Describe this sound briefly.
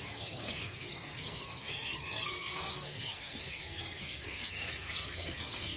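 Many small caged birds chirping at once: a dense, high-pitched chatter of short calls with no let-up.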